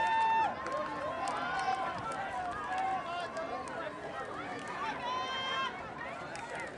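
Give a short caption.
Several spectators shouting and cheering for runners going by on a track, voices overlapping.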